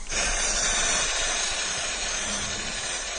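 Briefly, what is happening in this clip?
Aerosol brake cleaner sprayed in a continuous jet onto a new rear brake disc and caliper.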